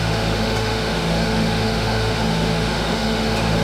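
Steady background hum and hiss, like a fan or air conditioner running in the recording room, with no other event standing out.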